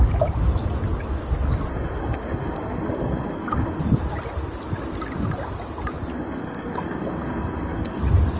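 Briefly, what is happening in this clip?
Shallow river water flowing and lapping.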